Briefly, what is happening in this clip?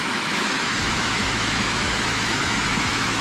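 Steady rushing hiss of a small waterfall spilling over rock ledges.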